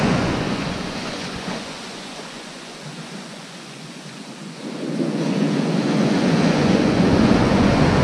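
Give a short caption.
Sea waves breaking and washing up a sandy beach, with no shingle rattle.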